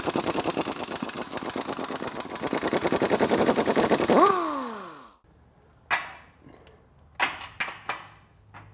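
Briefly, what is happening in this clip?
Ingersoll Rand Titanium air impact wrench hammering on an 18 mm upper control arm bolt: several short bursts.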